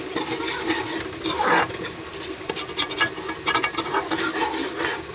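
Metal spoon scraping and knocking against a steel pot as chicken curry is stir-fried in ghee, in irregular strokes, the loudest scrape about one and a half seconds in.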